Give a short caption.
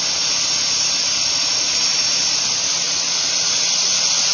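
Power saw running at full speed with a steady high-pitched whine.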